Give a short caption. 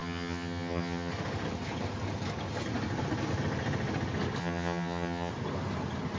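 Steady street and traffic noise.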